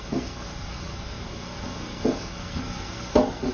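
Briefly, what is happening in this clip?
Marker rubbing on a whiteboard as a word is written: about six short, separate strokes, over a faint steady hum.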